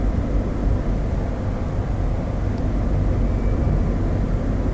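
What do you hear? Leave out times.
Steady low background rumble with a faint hiss. There are no distinct events.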